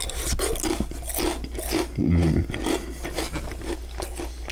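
Close-miked chewing of a crunchy cracker with dip: a run of crisp, irregular crunches and wet mouth sounds, with a short low hum about two seconds in.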